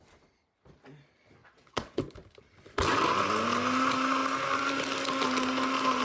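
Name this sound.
blender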